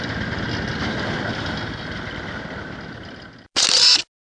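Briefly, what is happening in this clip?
Boat engine running steadily at idle on a small fishing boat.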